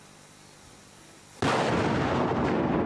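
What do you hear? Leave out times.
Low background hiss.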